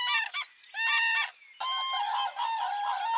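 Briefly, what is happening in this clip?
A run of bird calls.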